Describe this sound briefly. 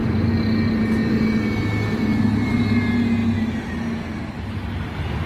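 City street traffic: cars and buses passing steadily.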